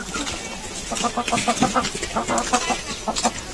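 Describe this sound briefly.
Domestic chickens clucking in a stream of short, overlapping calls, with scattered sharp clicks.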